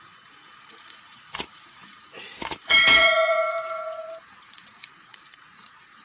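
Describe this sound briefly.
Metal cooking pot knocked.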